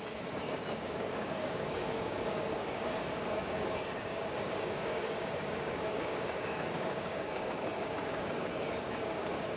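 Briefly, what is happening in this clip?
Freight train of loaded covered hopper grain cars rolling past at steady speed: an even rumble of steel wheels on the rails.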